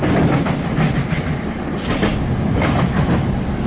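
Class 465 Networker electric multiple unit heard from inside the carriage while running at speed: a steady rumble of wheels on rail, with a few sharp clicks from the wheels passing over the track.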